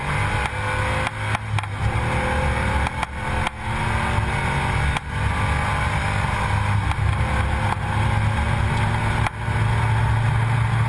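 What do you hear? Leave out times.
A car engine running steadily at low revs, heard through a camera mounted low beside a front wheel, with a steady rushing noise over it.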